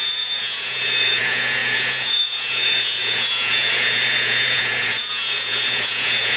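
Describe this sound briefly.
Table saw running steadily while a crosscut sled is pushed through the blade again and again, cutting a wooden strip into short pieces of equal size.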